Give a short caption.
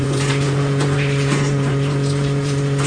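Handling noise from a laptop box and its packaging being opened.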